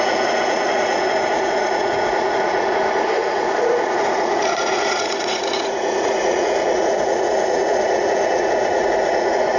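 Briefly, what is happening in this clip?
Wedico Cat 966 RC scale wheel loader working, its drive and hydraulics giving a steady rasping mechanical drone.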